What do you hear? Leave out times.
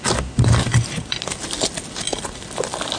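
Clear slime mixed with eyeshadow, glitter, clay and small plastic parts being squeezed and kneaded by hand, giving irregular sticky pops and crackles.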